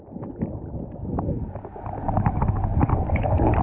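Underwater sound from an action camera held beneath the surface of pool water: a muffled, churning rush of moving water with many small bubbles ticking and popping.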